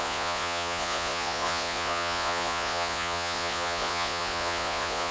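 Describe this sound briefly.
A small, shallow stream running and trickling over rocks and pebbles: a steady babbling of rolling water. Recorded at close range with a ZOOM H6 through its XYH-6 X/Y microphone.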